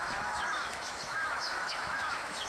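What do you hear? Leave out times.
Many Eurasian tree sparrows chirping, a steady stream of short, high, overlapping chirps.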